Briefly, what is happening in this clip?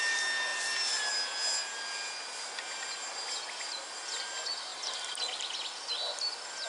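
Electric motor and propeller of a ParkZone Focke-Wulf RC warbird whining in flight.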